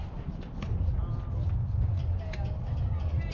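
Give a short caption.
Scattered voices of spectators and players at a softball game, short bits of talk and calls, over a steady low rumble of wind on the microphone, with a few faint clicks.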